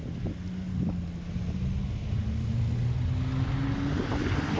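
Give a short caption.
A road bicycle riding downhill on a town street: rumble and wind on the microphone.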